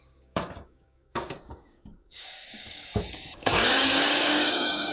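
Water running, then an electric blender switched on, its motor spinning up to a steady speed: the blender being rinsed out right after use. Two light clicks come before the water starts.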